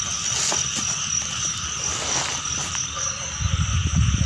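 Night chorus of insects and frogs: a steady high insect trill over softer frog calling. A low rumble joins about three and a half seconds in.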